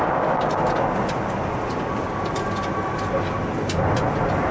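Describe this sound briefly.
Aerial fireworks bursting around a skyscraper.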